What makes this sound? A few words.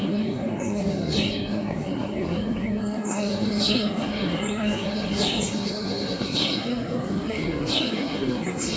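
birds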